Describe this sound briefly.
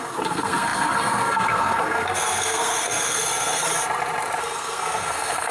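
Scuba regulator exhaust heard underwater.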